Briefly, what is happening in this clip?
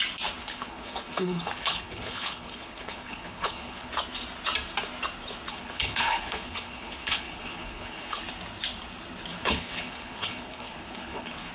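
Close-up mukbang eating sounds: a metal spoon clicking and scraping against a ceramic bowl of pho, with slurps of broth and mouth sounds. The clicks are short, sharp and irregular, scattered all through.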